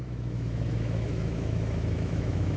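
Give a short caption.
Suzuki Carry minibus engine revved through a loud aftermarket exhaust. After a steady idle, the revs climb, hold and fall back.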